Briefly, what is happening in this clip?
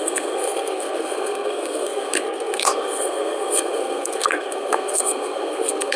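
Playing cards being handled: flicked through in the hand and laid down, giving scattered sharp snaps and clicks of card stock.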